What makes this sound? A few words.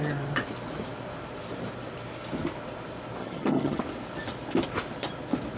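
wire handling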